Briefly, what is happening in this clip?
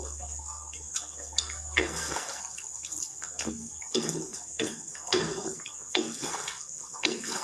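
Wooden spatula stirring thick curry sauce in a metal wok: irregular wet sloshing and scraping strokes, with a few sharp knocks of the spatula against the wok.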